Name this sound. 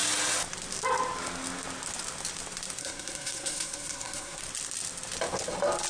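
frying pan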